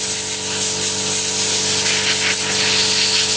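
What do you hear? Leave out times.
Compressed air from an air-line blow gun blasting through a lawnmower carburettor. It comes as several long hissing bursts with short breaks between them, blowing the old fuel out.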